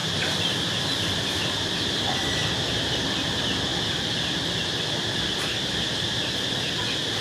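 Steady high-pitched insect chorus, an even drone that holds unchanged throughout.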